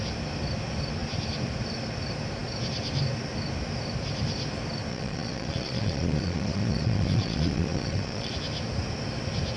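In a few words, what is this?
insects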